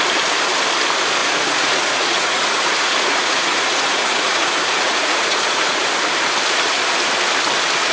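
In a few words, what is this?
stream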